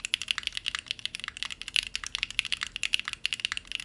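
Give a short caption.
Steady, fast typing on a Freebird TKL custom mechanical keyboard: gasket-mounted on a POM plate, with lubed Pochi switches and GMK doubleshot ABS keycaps. The keystrokes come as a dense, unbroken run of crisp clacks.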